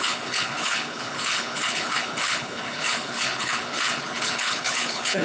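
Battery-powered toy fishing game turning its pond of plastic fish, a rhythmic plastic rasping at about three strokes a second. Cuts off suddenly near the end.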